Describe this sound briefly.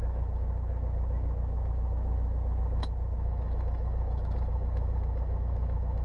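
Light single-engine piston airplane's engine and propeller running steadily at taxi power, heard inside the cockpit as an even low drone.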